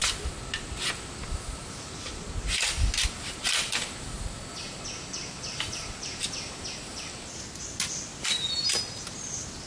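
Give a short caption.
Irregular sharp clicks and knocks, coming singly and in small clusters.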